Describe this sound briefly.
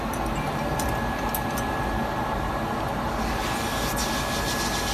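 Hot air rework station blowing on an iPhone 6s logic board to heat the solder around a chip.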